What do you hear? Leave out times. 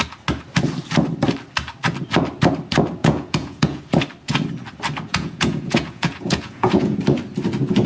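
Wooden pestle pounding chilies, garlic and shallots with salt in a stone mortar, grinding them into a chili paste.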